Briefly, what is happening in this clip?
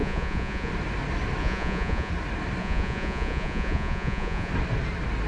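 Steady running noise of a Moskva-2018 metro train under way, heard from inside the car: wheels on rail and the train's motors, heaviest in the low end.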